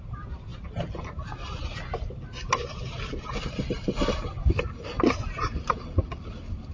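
Plastic carrier bag rustling and crinkling, with scattered small clicks and a sharp click about three seconds in, the loudest sound, and another a couple of seconds later.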